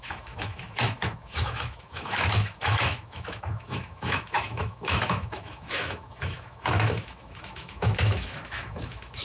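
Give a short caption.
Irregular clicks, taps and knocks of small hard 3D-printed plastic crown pieces and tools being picked up, fitted together and set down on a workbench during gluing, with short scrapes between them.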